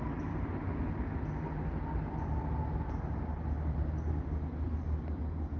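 Steady low rumble of distant road traffic, with crickets chirping high and thin in short, irregular bursts about once or twice a second.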